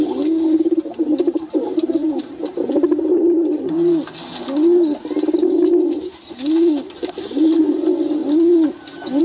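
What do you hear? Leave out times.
A flock of domestic pigeons cooing, many low, rolling coos overlapping and repeating in a steady rhythm.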